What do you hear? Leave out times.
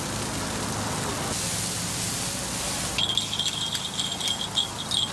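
Takoyaki batter sizzling on a hot multi-well griddle, with the sound changing abruptly several times.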